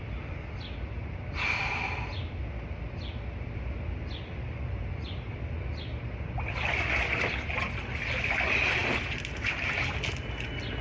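Water sloshing and splashing in a cold plunge tub as a person stands up and climbs out, loudest from about six and a half seconds in, with water streaming off the body. Earlier, short high chirps repeat about every half second over a brief slosh.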